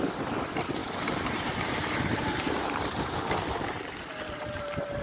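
Wind buffeting the microphone and tyre rumble of a mountain bike rolling over a rough gravel path, with scattered rattles and knocks from bumps. A faint whine from the brushless front hub motor sounds through it and falls slightly in pitch near the end as the bike slows.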